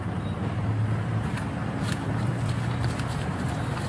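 Steady low hum of an idling vehicle engine, with faint rustling and small knocks as items are pulled out of a nylon backpack.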